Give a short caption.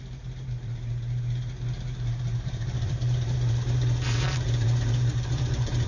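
1966 Ford Mustang's V8 running as the car drives up, getting steadily louder as it approaches.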